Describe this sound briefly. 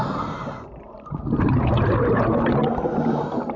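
A scuba diver breathing through a regulator underwater.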